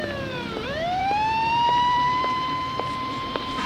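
Emergency-vehicle siren wailing in a slow sweep: its pitch falls, rises back within about a second, holds level for a couple of seconds, then starts to fall again near the end.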